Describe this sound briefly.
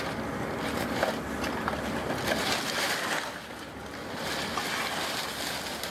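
Broken hard-plastic crate scrap clattering and rustling as a woven plastic sack full of it is handled and tipped out onto a heap of crate pieces, making many irregular clacks and knocks.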